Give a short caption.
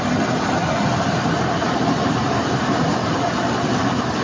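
Motor-driven corn sheller with blower running steadily while shelling corn cobs: a loud, dense, unbroken mechanical clatter and rush.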